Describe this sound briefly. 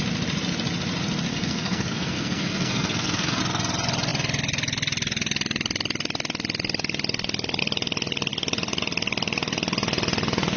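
A small riverboat's engine runs steadily under the rush of water along the hull.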